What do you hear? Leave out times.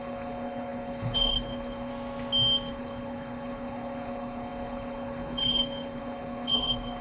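Haas CNC mill running a spindle-probe corner probing cycle: a steady machine hum, with four short high beeps in two pairs, each with a faint knock, as the probe tip touches off the sides of the part.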